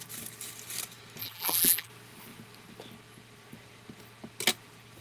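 A grilled cheese sandwich frying in a nonstick pan, giving faint scattered crackles and ticks, with two short hissing spurts, over a low steady hum.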